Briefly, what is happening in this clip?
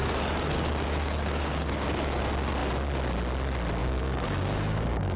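Honda Prelude's four-cylinder engine running hard on a dirt race track.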